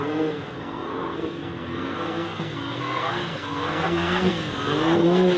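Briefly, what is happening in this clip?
BMW M4 Competition's twin-turbo 3.0-litre inline-six revving up and down over and over as the car is held in a drift on a wet skid pan.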